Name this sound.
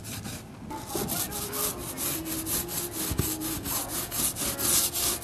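paint roller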